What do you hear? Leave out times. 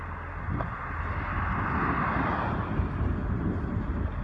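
Garbage truck's diesel engine running with a steady low hum as it drives off.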